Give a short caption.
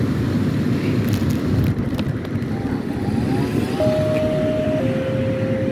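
A large truck engine idling steadily.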